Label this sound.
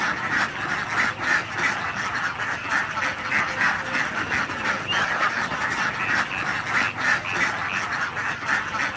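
duck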